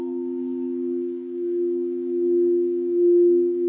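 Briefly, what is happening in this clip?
Crystal singing bowls ringing. One low bowl tone is held throughout with a slow wavering pulse.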